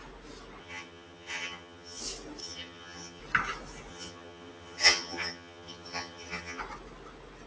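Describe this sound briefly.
Scattered light clicks, knocks and rustles of paper and small objects being handled at a drawing board.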